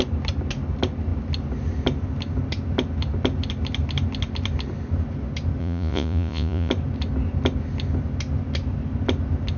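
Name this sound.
relay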